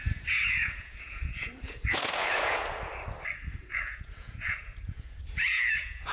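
Harsh cawing calls repeating every half second to a second. One sharp, loud crack comes a little over one and a half seconds in and rings out for about a second.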